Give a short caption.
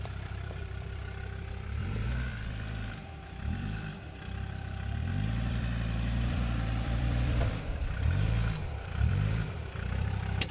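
Land Rover Discovery 2 Td5's 2.5-litre five-cylinder turbodiesel engine under load, revving up and easing off again and again as the truck crawls through deep ruts. A few sharp knocks come through at intervals.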